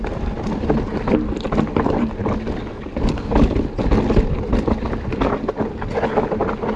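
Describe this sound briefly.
Mountain bike descending a rough trail: tyres rolling over dirt and rock, and the bike rattling with frequent knocks. Wind noise on the microphone.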